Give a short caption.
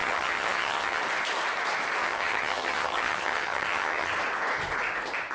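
Theatre audience applauding.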